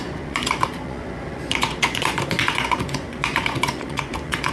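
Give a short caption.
Typing on a Corsair K65 compact mechanical keyboard with Cherry MX Speed Silver linear switches. A few single keystrokes come first.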